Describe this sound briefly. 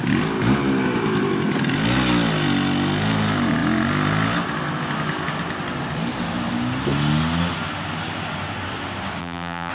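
Suzuki A100 motorcycle's single-cylinder two-stroke engine being ridden, its pitch climbing and dropping again and again as it revs up through the gears and back off.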